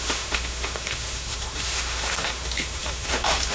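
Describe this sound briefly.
Close-miked chewing of a turkey dinner: soft wet mouth clicks and smacks.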